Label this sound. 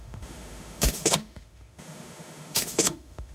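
air rifle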